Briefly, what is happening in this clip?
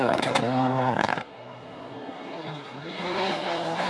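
Rally cars at speed on a gravel stage. A Mitsubishi Lancer Evolution's turbocharged four-cylinder engine passes close at full throttle, shifting pitch.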